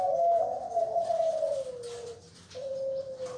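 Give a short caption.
Spotted dove (derkuku) cooing: a long, wavering run of low coos.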